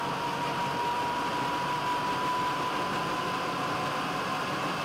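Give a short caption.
Engine and running noise of a rail vehicle travelling along the track, steady and loud, with a thin whine that slowly rises in pitch.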